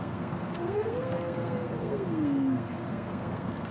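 A baby's voice: one drawn-out coo about two seconds long, rising and then falling in pitch.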